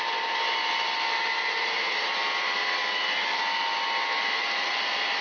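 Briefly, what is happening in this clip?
Steady whine of an electric motor-driven blower or fan running without a break, with several steady high tones over a rushing noise.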